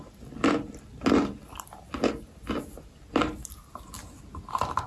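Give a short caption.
Turkestan clay being bitten and chewed close to the microphone.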